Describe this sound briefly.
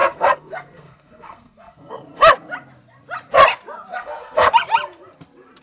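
A dog barking in short, sharp barks.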